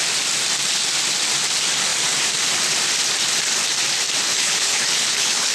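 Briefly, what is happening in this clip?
Heavy rain falling steadily, a dense unbroken hiss of drops on tree leaves and on flooded paved ground.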